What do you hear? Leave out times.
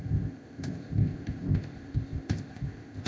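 Typing on a computer keyboard: a run of irregular key clicks as a short phrase is typed out key by key.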